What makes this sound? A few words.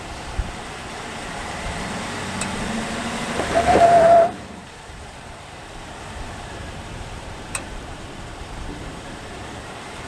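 pickup truck engine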